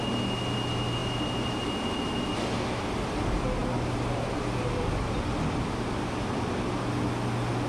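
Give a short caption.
Santiago Metro Line 1 rubber-tyred train running: a steady rush of noise over a low hum.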